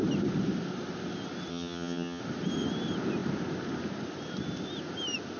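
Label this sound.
wind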